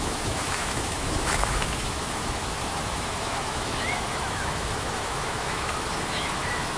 安瀾國小, Jinsha Township - Next to playground
Next to playground, Wind, Student
Zoom H2n MS +XY